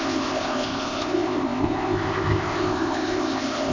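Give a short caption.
Moto2 racing motorcycles with Triumph 765 cc three-cylinder engines running at high revs on track. Several engine notes overlap, sliding down in pitch and climbing again as the bikes change speed.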